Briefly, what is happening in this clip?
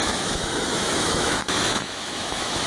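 A waterfall's steady rush of falling water. The level jumps abruptly a couple of times.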